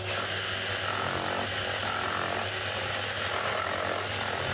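Ryobi 18V HP brushless one-handed reciprocating saw cutting through timber with screws in it: a loud, steady, harsh rasp of the blade in the wood. It starts a moment in and stops suddenly near the end.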